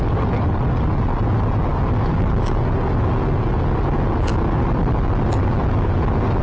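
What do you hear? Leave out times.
Steady low rumble of a car heard from inside the cabin.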